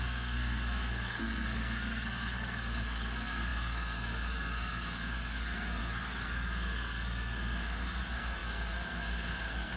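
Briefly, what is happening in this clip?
Genie Z-62/40 articulating boom lift's diesel engine running steadily under load as the boom is lowered and the machine drives away.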